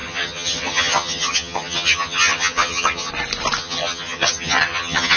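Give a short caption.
Miniature bull terrier panting hard and snapping at a spray of water from a garden hose nozzle, in a rapid, irregular run of short clicks and splashes, with a faint steady hum underneath.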